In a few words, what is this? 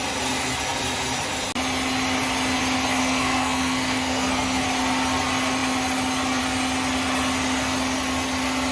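sawmill motor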